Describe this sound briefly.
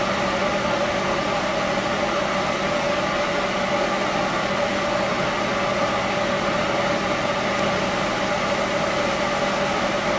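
Steady mechanical hum with several steady tones, unchanging throughout, from a running motor or fan.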